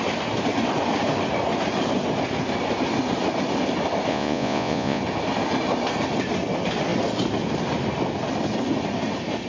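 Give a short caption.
Amritsar Mail express train running through a station at speed.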